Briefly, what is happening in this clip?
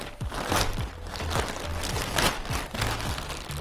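White plastic mailer bag crinkling and rustling as it is pulled open by hand, a run of irregular sharp crackles.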